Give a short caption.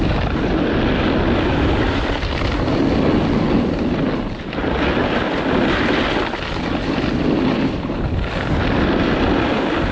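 Snowboard edge scraping and carving over groomed snow, swelling and easing with each turn, under a steady rush of wind on the microphone.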